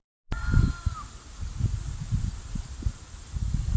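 Wind buffeting a phone's microphone outdoors: irregular low rumbling gusts over a faint steady hiss. A short clear high tone sounds about half a second in and lasts under a second.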